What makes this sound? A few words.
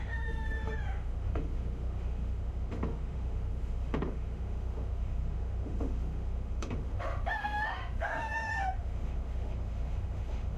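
rooster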